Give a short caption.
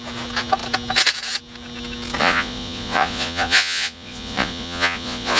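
Cordless impact driver buzzing as it spins out the already-loosened bell-housing bolts of a marine transmission, with sharp clicks and clanks of bolts and tool against the metal casing at uneven intervals.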